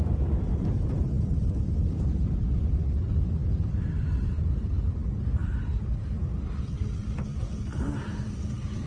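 A deep, steady low rumble that slowly dies away, the drawn-out tail of a film explosion, with a single sharp click about seven seconds in.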